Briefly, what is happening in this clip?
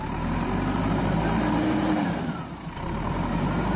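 JCB backhoe loader's diesel engine running hard and revving up and down repeatedly as the machine drives and works its bucket. A fainter whine glides down and back up with each change in revs.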